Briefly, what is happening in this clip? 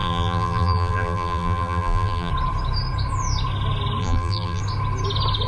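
Songbirds singing, with several rapid high trills and chirps, over the steady low hum of a narrowboat's diesel engine running at slow cruising revs.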